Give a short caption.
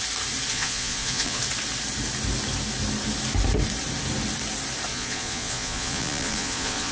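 Shrimp sizzling in a frying pan as cooking oil is poured over them, a steady hiss.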